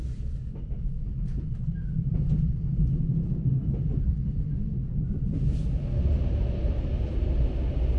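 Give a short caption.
Interior running noise of a Mugunghwa passenger train car.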